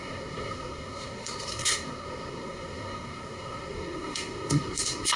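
Sparse light clicks and taps of kitchen utensils against a glazed ceramic plate as grilled fish is laid on it, with the loudest knock just before the end.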